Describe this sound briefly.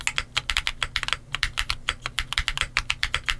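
Typing on a Luminkey80 aluminium tenkeyless mechanical keyboard with Gateron Sylva switches and double-shot PBT keycaps. It starts with fast continuous typing.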